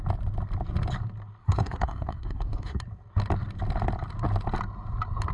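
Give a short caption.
Mountain bike riding along a dirt trail heard from a head-mounted action camera: a loud, steady low rumble of tyres and wind on the microphone, with many clicks and rattles from the bike over bumps, easing off briefly a few times.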